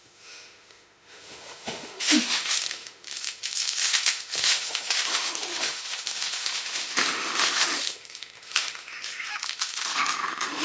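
A crinkly fabric dog toy crackling and rustling as a small dog bites and tugs at it. The crackle starts about one and a half seconds in and comes and goes with the dog's chewing.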